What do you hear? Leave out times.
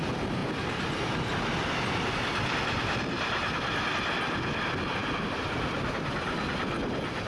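Freight train wagons rolling past.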